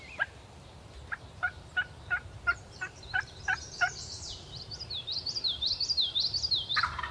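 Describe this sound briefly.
Wild turkey calling: two runs of about eight evenly spaced yelps, with a short gobble-like call between them, while songbirds sing high warbling phrases.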